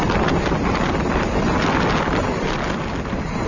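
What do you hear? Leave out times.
Passenger train running, heard from inside a carriage at an open barred window: a steady rumble of wheels on rail with wind buffeting the microphone.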